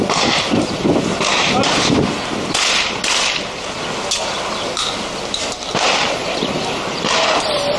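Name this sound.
shotgun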